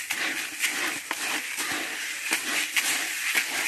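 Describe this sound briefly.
A hand stirring a plastic bucket of dry bird seed mix (sunflower seeds, millet, cracked maize and other grains). It makes a continuous rustling, crunching shuffle of seeds made up of many small irregular clicks.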